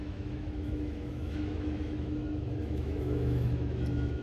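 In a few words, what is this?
motor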